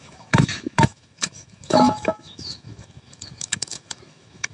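A curved blade chops twice into the hard husk of a germinated palmyra palm seed, about half a second apart, with a third knock at about two seconds. Light clicks and crackles follow as pieces of fibrous husk and shell are pulled off the kernel by hand.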